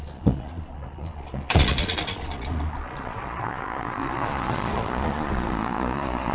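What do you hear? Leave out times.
A vehicle passing by.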